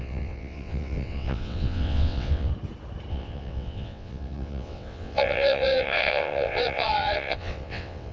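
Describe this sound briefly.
Uneven low rumble of wind on the microphone.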